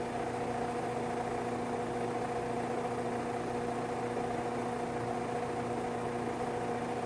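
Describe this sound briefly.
Steady machine hum from a running motor, holding a few fixed pitches at an unchanging level.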